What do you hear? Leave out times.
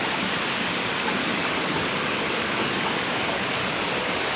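Steady, even hiss of heavy rain falling during a rainstorm.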